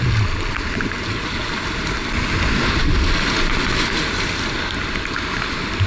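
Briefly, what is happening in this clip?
Rushing whitewater of a flooded creek splashing around a kayak close to the microphone, with frequent low thumps of water and paddle strokes.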